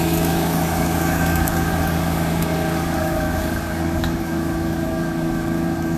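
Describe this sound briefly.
John Deere 1025R sub-compact tractor's three-cylinder diesel engine running steadily at working throttle.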